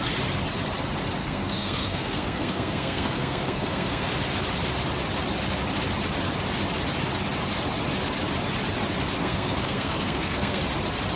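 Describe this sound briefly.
Toilet-tissue production line machinery running: a steady mechanical din of rollers and conveyors.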